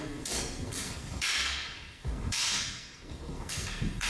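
Sharp knocks from a backsword sparring bout, about five at irregular intervals, from the fencers' stamping footwork on a wooden floor and their weapons. The louder ones trail off in a long echo in a large hall.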